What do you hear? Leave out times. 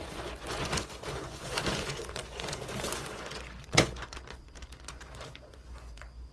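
Thin plastic shopping bag crinkling and rustling in several bouts as folded clothes are pulled out and handled, with a few sharp taps.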